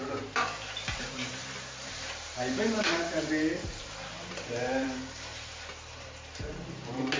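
A steel spoon stirring diced potatoes and tomatoes frying in a stainless-steel pan. The food sizzles steadily, and the spoon scrapes and clicks against the metal several times.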